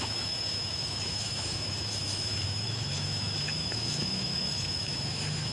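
Loose earth tipped from a plastic bucket into a planting hole, with a few faint soft knocks as it lands, under a steady high-pitched tone and a low wavering hum.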